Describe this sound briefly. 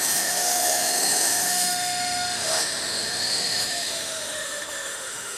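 Table saw switched on.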